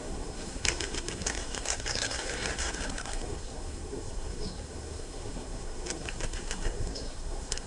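A baitcasting fishing reel being cranked, giving two runs of fast clicking, the first about two seconds long starting a second in and a shorter one about six seconds in. Short high bird chirps come between them.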